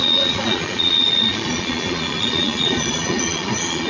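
Indian Railways LHB passenger coaches rolling past on the track: a steady rumble with high-pitched wheel squeals that come and go.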